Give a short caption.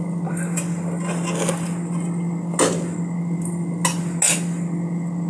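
A utensil knocking and clinking against a large aluminium pan as rice noodles and vegetables are tossed and mixed.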